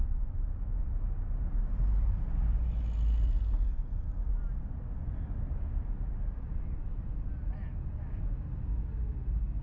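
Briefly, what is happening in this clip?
Car driving on a city street.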